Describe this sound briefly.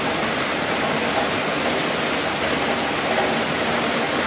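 Heavy rain falling steadily: a dense, even hiss of many drops.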